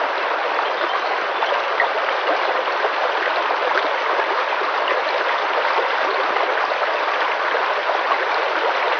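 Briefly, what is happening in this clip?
Small woodland stream rushing and gurgling over stones in a steady, unbroken babble.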